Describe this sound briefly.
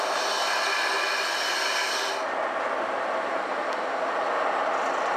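SNCF BB 75300 diesel-electric locomotive running close by, its engine and cooling fans making a loud steady noise.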